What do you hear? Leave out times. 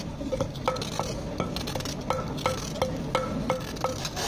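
Kitchen knife scraping and peeling the skin off a mooli (white radish), in runs of short, quick strokes.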